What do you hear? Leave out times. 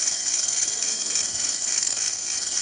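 Steady high-pitched drone of a forest insect chorus.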